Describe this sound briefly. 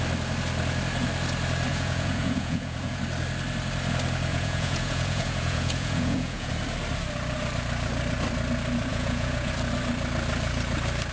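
Diesel engine of a winter-service gritting truck running close by with a steady drone.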